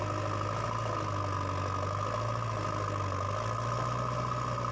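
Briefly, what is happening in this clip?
JCB 3DX backhoe loader's diesel engine running as the machine works its front loader.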